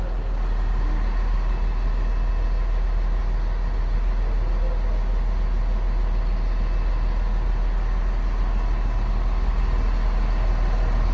mettmann, brücker str, ein-und abfahrt regiobahn
ein- und ausfahrt der diesel-lokomotive des regionalverkehrs
- soundmap nrw
project: social ambiences/ listen to the people - in & outdoor nearfield recordings